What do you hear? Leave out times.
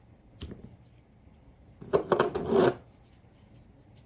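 Hard plastic GoPro camera and mount parts clicking and rattling as they are handled and fitted together: a couple of light clicks.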